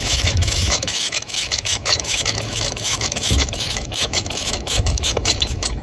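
Hand trigger spray bottle squeezed again and again, each pull a short spritz of water mist onto potting soil. The spritzes stop shortly before the end.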